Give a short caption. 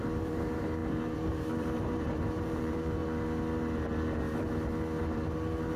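70 hp outboard motor running steadily at speed under load, towing a banana boat, a constant engine drone over the rush of the boat's wake.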